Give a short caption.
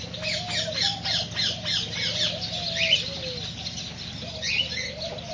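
A flock of cockatiels calling in an aviary: repeated sharp chirps and short squawks.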